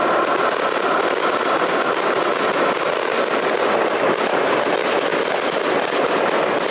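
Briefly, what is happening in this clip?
Fireworks display: a continuous rapid barrage of bangs and crackling from aerial shells bursting overhead.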